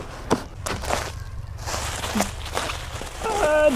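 A cardboard box being opened by hand and a plastic-wrapped model horse pulled out of it: a few light knocks and rustles of cardboard and plastic. A woman's voice starts near the end.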